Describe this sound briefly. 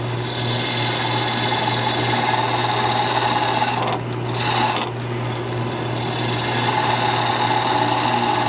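Wood lathe motor running with a steady hum while a skew chisel cuts a spinning walnut spindle.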